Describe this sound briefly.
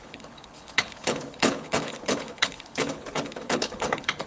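A hammer striking a wooden board to fix it over a window.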